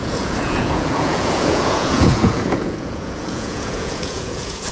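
Plastic sit-on-top kayak hull dragged over pine straw and dry leaves: a steady scraping rush, louder for the first few seconds and easing off after, with a couple of dull thumps a little over two seconds in.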